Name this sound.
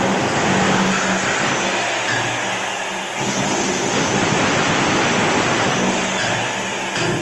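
demolition hammer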